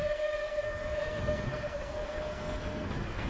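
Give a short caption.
Steam locomotive.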